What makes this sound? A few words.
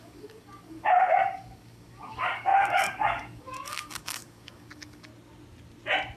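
animal calls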